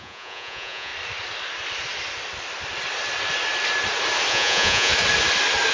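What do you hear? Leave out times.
Electric locomotive hauling a long freight train of covered wagons, approaching and passing close.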